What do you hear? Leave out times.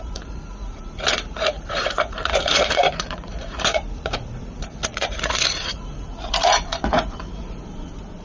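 Sharp single clicks of small hard tools and parts being handled at a workbench.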